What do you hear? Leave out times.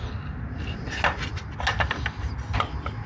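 A Ford 302 V8's distributor being turned by hand and set back down into its bore in the engine: a scatter of sharp clicks and knocks of its metal housing and plastic cap, about eight, irregularly spaced.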